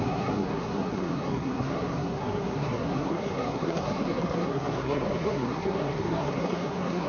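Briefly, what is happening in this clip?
Claas Lexion 8800 combine harvester running steadily while harvesting corn, heard from beside its rubber track: a loud, even machine din with no change.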